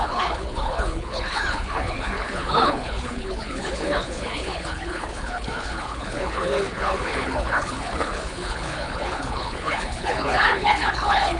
tuman, Keelung - Playing in the water
The pool area, Children play in the water, Sony PCM D50
基隆市 (Keelung City), 中華民國, 24 June 2012, ~14:00